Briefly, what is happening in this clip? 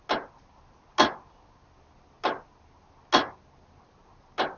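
Linderoth tower-clock movement from 1898 ticking.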